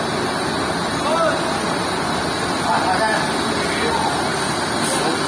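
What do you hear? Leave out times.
Diesel coach engines running.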